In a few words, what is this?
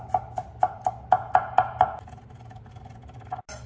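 frying pan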